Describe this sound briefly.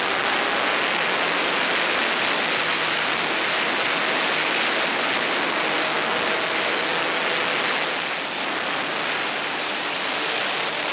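Motorcycle engine accelerating hard through the gears under a steady rush of wind noise.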